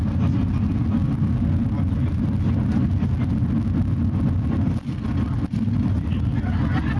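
Steady low rumble inside a Shanghai Maglev (Transrapid) carriage travelling at speed, with two brief dips in level about five and five and a half seconds in.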